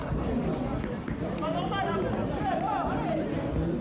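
Distant voices of players and spectators calling out across an outdoor football pitch, with a couple of short sharp thuds about a second in and again shortly after.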